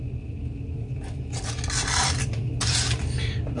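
Hand-handling noises at a workbench: short rustles and scrapes from string being tightened and a foil pouch being handled, about one and a half seconds in and again briefly near three seconds. A steady low hum runs under it.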